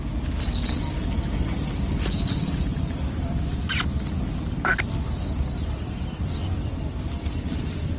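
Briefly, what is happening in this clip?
Rustling and handling in the grass as a shikra holds down a freshly caught myna.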